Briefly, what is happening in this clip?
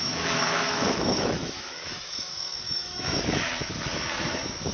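Blade 550 X electric radio-controlled helicopter in flight: a steady high whine from the motor and drivetrain with the rotor blades' whoosh. The sound wavers in pitch and loudness as it passes.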